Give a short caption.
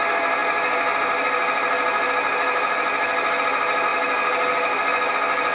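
Sieg bench lathe running steadily with a whine made of several steady tones, while a centre drill in the tailstock chuck centre-drills a brass bearing blank.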